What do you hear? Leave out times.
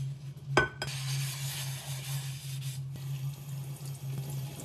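Kitchen tap running into a stainless steel sink while dishes are washed with a sponge.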